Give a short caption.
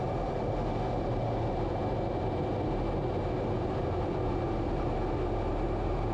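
Jet engine and airflow noise heard inside an F/A-18 Hornet's cockpit during its takeoff roll and climb-out from its twin turbofans: a loud, steady rumble with a thin, high whine running over it.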